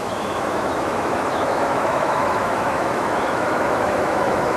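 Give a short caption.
Twin turbofan engines (Pratt & Whitney Canada PW535) of a Cessna Citation Encore+ business jet running as it rolls down the runway.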